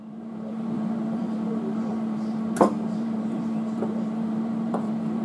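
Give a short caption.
MIG welder laying plug welds through drilled holes in a steel rocker panel.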